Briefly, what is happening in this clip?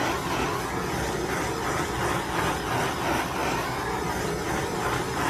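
Handheld propane torch burning with a steady hiss as its flame is swept over the wet epoxy flood coat to pop surface bubbles.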